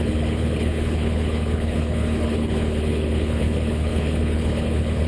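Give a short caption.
Light aircraft's engine and propeller running steadily in flight, heard loud inside the cockpit as an even, unbroken hum with a few steady tones above it.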